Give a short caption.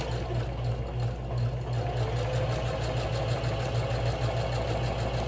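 Electric sewing machine running steadily, stitching a seam through two layers of cotton fabric with rapid needle strokes.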